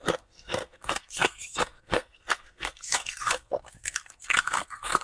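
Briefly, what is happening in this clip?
Ice cubes being bitten and chewed close to a microphone.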